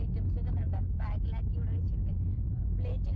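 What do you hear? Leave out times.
A steady low rumble of a car on the move, heard inside the cabin, with a person talking over it most of the time.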